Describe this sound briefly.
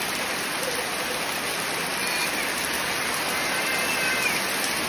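Monsoon rain pouring onto puddles, mud and foliage.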